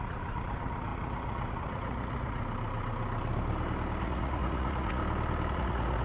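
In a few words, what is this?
tractor engine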